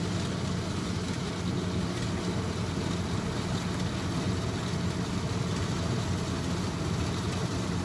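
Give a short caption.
Kubota rice combine harvester running steadily as it cuts through the standing rice, its diesel engine giving a continuous low drone at an even level.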